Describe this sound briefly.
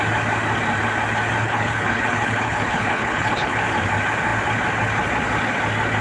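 Caterpillar 745 articulated dump truck's diesel engine running steadily as the loaded truck drives slowly past.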